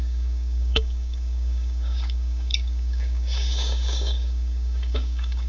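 A man slurping and chewing thick instant ramen noodles, with one short slurp just past halfway. A sharp click comes about half a second in, and a steady low hum runs underneath.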